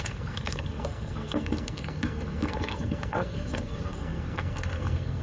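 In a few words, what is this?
plastic packaging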